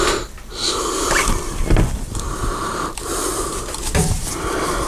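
A man breathing heavily and wheezily close to the microphone, breath after breath about once a second, with two short knocks from the plastic headset being handled, about two seconds in and near the end.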